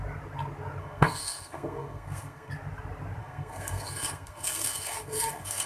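Metal spoon stirring boiled milk in a steel pot: faint scraping and swishing, with one sharp clink of the spoon against the pot about half a second in and busier scraping strokes in the last second and a half.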